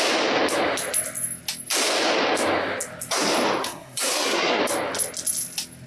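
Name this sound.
rifle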